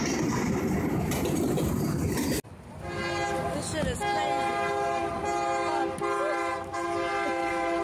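A loud, noisy rumble as a tanker train crashes through a level crossing, then an abrupt change to a locomotive air horn sounding several tones at once in a series of long blasts with short breaks. Near the end comes a brief rising and falling squeal.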